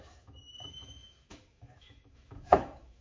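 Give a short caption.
Meat cleaver chopping raw meat and offal on a cutting board.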